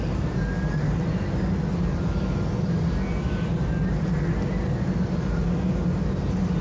near Allrath, Germany - Whistling windgenerator
Wind generators are a green face of energy production in this area otherwise dominated by huge opencast brown coal mines and associated power stations. All are owned by the company RWE AG, one of the big five European energy companies. Each wind generator has different sound. This one has a characteristic whistle the acoustics of which are weird. The sound can only be heard in certain spots, not necessarily those closest to the turbine.